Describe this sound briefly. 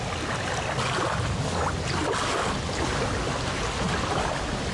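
Wind buffeting the microphone over small choppy waves splashing at the water's edge, rising and falling in gusts.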